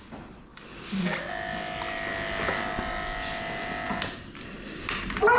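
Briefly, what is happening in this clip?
A dog whining and barking in repeated short cries, in several groups with pauses between them.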